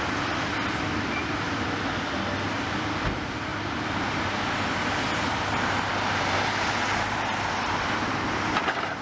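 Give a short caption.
Road traffic passing close by, over the steady hum of a diesel engine from the long-reach demolition excavator working at the building.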